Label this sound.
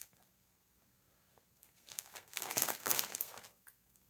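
plastic packaging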